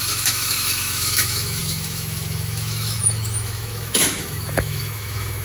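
1959 Seagrave fire engine's engine idling steadily, with a few sharp clicks or knocks over it.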